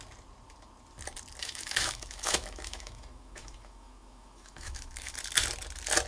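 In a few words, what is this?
card pack wrapper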